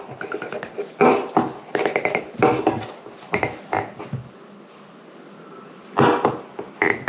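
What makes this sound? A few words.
camping stove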